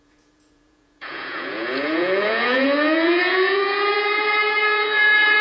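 Motor-driven fire alarm siren spinning up: after about a second of near silence it starts suddenly, rises in pitch over about two and a half seconds, then holds one steady wailing tone.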